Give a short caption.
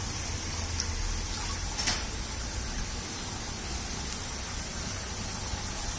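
Umbrella-jet (bell) fountain nozzles running, their thin domes of water falling back and splashing steadily into a shallow pool.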